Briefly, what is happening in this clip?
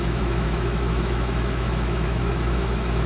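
Steady low hum with an even hiss, unchanging throughout: constant background machine noise.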